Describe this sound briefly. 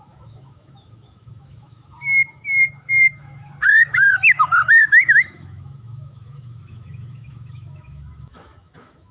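White-rumped shama singing.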